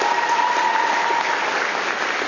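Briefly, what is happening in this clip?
The last held notes of the accompaniment fade.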